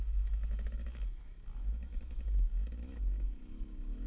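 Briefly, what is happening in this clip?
Beta Xtrainer 300 two-stroke enduro motorcycle being ridden along a snowy trail, the engine note rising and falling again and again with the throttle and dropping away briefly a few times. Heavy wind rumble on the microphone underneath.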